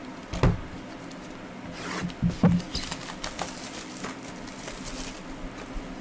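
A cardboard trading-card box being handled and set down on a table: a sharp knock about half a second in, a cluster of knocks around three seconds, another near the end, with scraping and rustling of the box in between.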